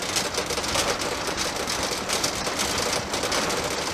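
Cab noise of a moving camping-car: steady engine and tyre noise with a dense, fast rattle of loose fittings.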